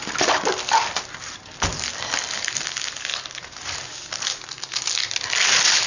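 A stiff diamond-painting canvas in its clear plastic film crinkles and crackles as it is unrolled and pressed flat by hand. The crinkling grows louder near the end, and there is one sharp click about one and a half seconds in.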